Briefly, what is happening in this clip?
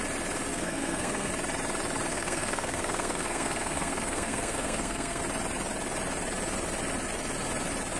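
Helicopter in flight, heard from aboard: a steady, loud rotor and engine noise with a constant high whine, unchanging throughout.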